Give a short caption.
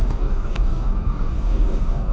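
A car driving, with a steady low rumble of engine and road noise.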